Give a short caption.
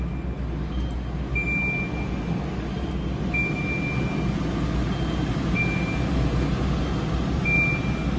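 Touch control panel of a curved-glass chimney range hood beeping at each button press.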